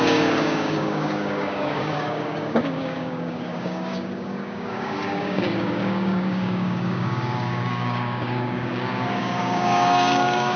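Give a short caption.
Porsche 991.2 GT3 R race cars' 4.0-litre naturally aspirated flat-six engines at full throttle, the pitch climbing and breaking off again and again as they shift up through the gears.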